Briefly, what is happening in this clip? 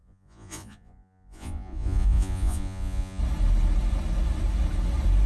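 1965 Mercedes-Benz 230SL's fuel-injected 2.3-litre straight-six on a cold start: a few clicks and jingles of the key.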